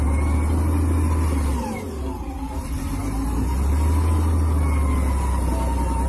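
SDLG L956F wheel loader's diesel engine working under load as the machine pushes through mud, with a whine that rises and falls with the engine speed. The revs drop away about two seconds in and build back up a second or so later.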